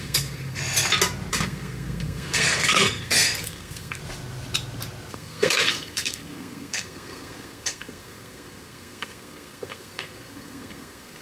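Small metal hand tools clinking and clattering on a workbench as they are picked up and set down: a string of sharp clicks, the loudest about two and a half seconds in, then fainter, sparser ticks.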